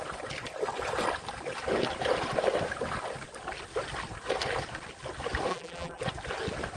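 Sea water splashing and lapping against the hull of a small outrigger boat, with irregular slaps and splashes, and wind buffeting the microphone.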